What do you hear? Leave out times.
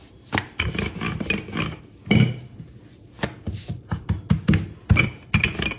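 Wooden rolling pin rolling out a soft, buttered paratha dough on a silicone baking mat: a run of uneven back-and-forth strokes, each a short rumble, with occasional sharper knocks as the pin lands.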